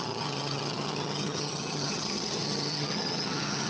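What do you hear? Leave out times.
Tracked armoured vehicles, M1 Abrams tanks among them, driving past close by.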